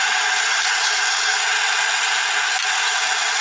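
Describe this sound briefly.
Handheld gas cartridge torch burning with a steady hiss, heating a tungsten-carbide contact tip for brazing with copper rod and borax.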